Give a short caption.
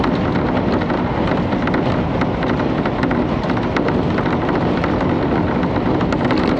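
Inside a KiHa 31 diesel railcar under way: the steady rumble of the diesel engine and of wheels on rail.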